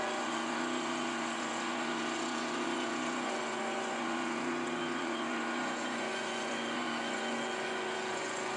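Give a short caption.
Pickup truck engine held at high revs while the truck sits in a mud hole.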